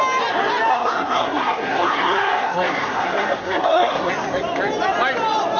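Fight crowd and cornermen shouting and yelling, many voices overlapping with no single voice standing out.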